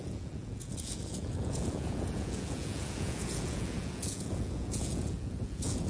Soundscapes > Nature
windy brighton beach
windy windy windy